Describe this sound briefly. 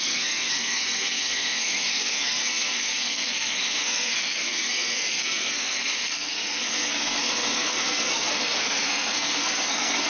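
Sawmill band saw running and cutting a teak log.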